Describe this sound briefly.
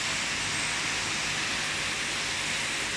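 Automatic lotion pump assembly machine running, with its vibratory bowl feeders and pneumatic stations: a steady, dense hiss over a low, even hum.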